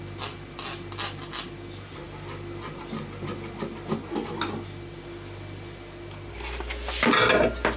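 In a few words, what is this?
kitchen utensils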